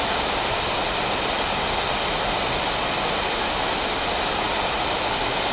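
Water pouring down a fountain cascade: a steady rushing hiss with no breaks.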